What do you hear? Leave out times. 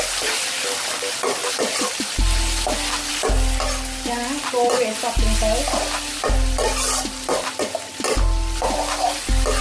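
Sliced pork liver and garlic sizzling in a hot wok with pork fat, stirred and turned with a metal spatula that clacks and scrapes against the pan many times.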